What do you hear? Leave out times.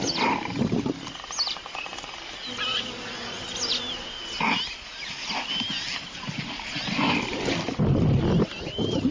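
Lion growling and snarling in irregular bursts.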